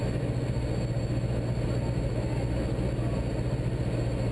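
Cabin drone of a Socata TB9 Tampico's four-cylinder Lycoming engine and propeller in flight, a steady, unchanging low hum with rushing noise over it.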